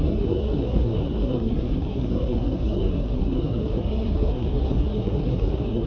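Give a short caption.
Volkswagen Polo 9N3 driving at speed, picked up by a camera mounted outside the car: a steady rush of wind on the microphone over a low road rumble, with a constant high hum on top.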